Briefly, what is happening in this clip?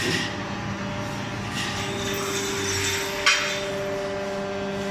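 Die-casting workshop machinery running with a steady hum.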